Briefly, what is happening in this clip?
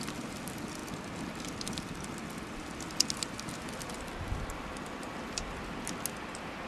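Wood fire crackling, with many scattered sharp snaps and pops over a steady hiss.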